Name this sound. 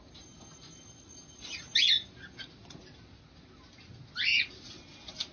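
cockatiel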